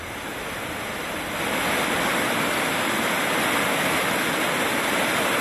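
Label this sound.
floodwater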